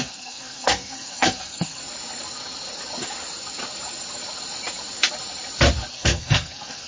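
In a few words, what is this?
bamboo knocking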